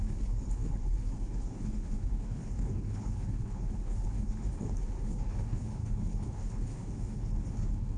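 A car driving on a wet road, heard from inside the cabin: a steady low rumble of engine and tyres.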